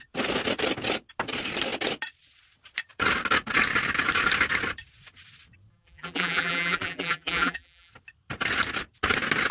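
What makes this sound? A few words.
metal scraping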